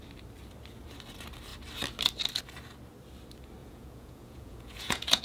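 Packaging being handled and opened by hand: crinkling, rustling noise in two short clusters, about two and five seconds in, with a few fainter rustles before them.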